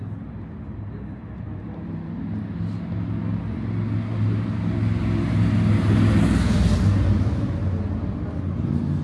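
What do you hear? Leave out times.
Street traffic.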